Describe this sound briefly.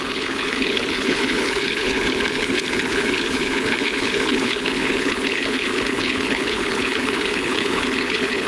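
Hundreds of small round firework stars tumbling in a rotating star-rolling bowl, a steady hissing rattle of pellets rolling over each other and against the bowl wall.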